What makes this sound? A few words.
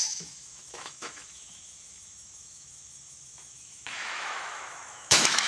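rifle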